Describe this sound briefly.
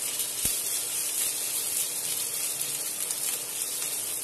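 Chopped garlic and ginger with cumin seeds sizzling in hot oil in a nonstick kadhai as they are stirred with a silicone spatula.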